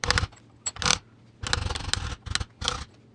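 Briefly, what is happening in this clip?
Irregular metallic clinking and scraping as a Caterpillar D6C's stuck thermostat and its spring cage are worked and wiggled in their housing.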